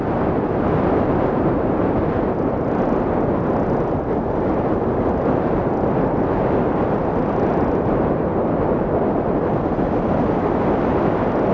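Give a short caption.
Steady rush of airflow over a hang glider in flight, buffeting a microphone mounted on the glider's frame.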